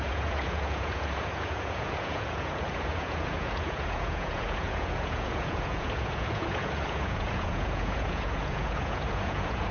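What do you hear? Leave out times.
Steady rushing noise of water, even and unbroken throughout.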